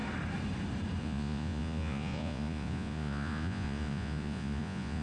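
Steady low rumbling hum of an aquarium hall's machinery and room noise, with a few faint distant voices.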